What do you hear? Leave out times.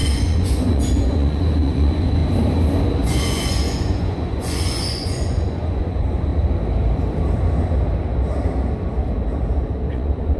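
Athens Metro Line 1 electric train running through the station with a steady low rumble and a thin high whine.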